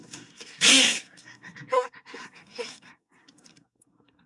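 A person's short, loud, breathy vocal outburst about a second in, followed by a few faint short squeaks.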